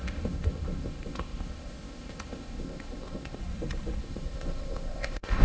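Low, steady rumble of wind and sea water around a small wooden outrigger boat, with a few faint clicks scattered through it.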